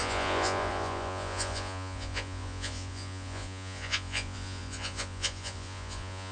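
Hand tools clicking and tapping against the metal of a Bosch starter motor while its selector fork pivot is undone: irregular sharp metal clicks, the sharpest about four and five and a half seconds in, over a steady low hum.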